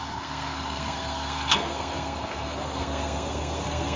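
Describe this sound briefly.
Diesel dump truck engines running.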